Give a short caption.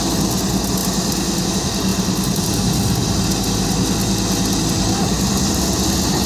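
Tata Hitachi EX210LC crawler excavator's diesel engine running under working load as it digs sand, with a steady whine that comes and goes. It grows louder.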